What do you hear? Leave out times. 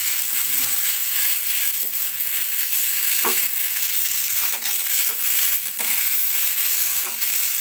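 Fern shoots (pucuk paku) sizzling steadily on a hot grill plate lined with banana leaf. A metal utensil tosses them, scraping and tapping the plate every so often.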